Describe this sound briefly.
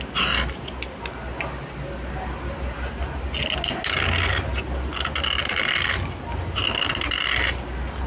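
A small metal blade scraping the surface of a slate pencil, one dry, gritty stroke after another.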